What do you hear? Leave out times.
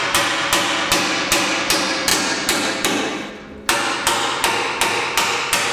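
Hammer blows on a bent sheet-metal exhaust heat shield of a Yamaha Viking side-by-side, tapping it back into shape.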